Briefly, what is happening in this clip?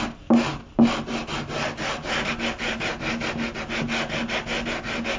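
Hand sanding the edge of a wooden template with sandpaper on a block, smoothing it to the drawn line.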